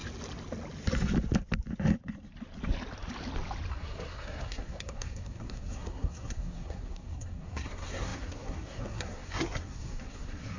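Small waves lapping and splashing against shoreline rocks over a steady low wind rumble on the microphone, with a few knocks and clatters about one to two seconds in.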